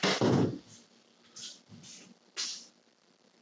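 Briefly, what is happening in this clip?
Scattered knocks, clicks and clatter of people moving about and handling a stepladder and a four-foot level, with a few bursts of indistinct voices.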